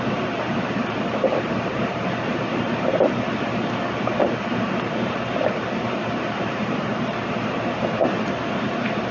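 A person drinking from a mug: about five faint gulps spaced a second or more apart, over near silence.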